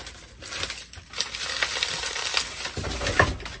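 Plastic bags of frozen meat being handled and shifted: crinkling and rustling with light knocks, and a louder thud near the end.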